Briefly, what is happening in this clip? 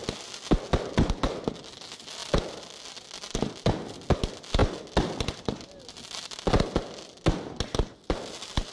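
Fireworks display.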